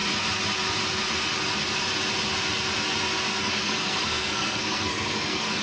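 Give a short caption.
Sawmill machinery running.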